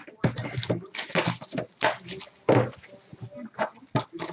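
Utility knife slicing the case's cardboard and wrap, then cardboard hobby boxes being slid and handled: a string of short scrapes and rustles with a few knocks.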